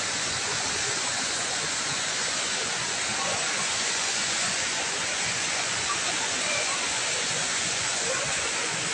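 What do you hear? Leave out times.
Steady rush of a large indoor waterfall, even and unbroken, with people's voices faintly beneath it.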